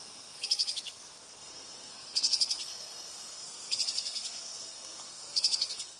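Treeshrew (Tupaia) calling: a short, rapid, high-pitched chattering trill repeated five times, evenly spaced about a second and a half apart, over a steady high hiss.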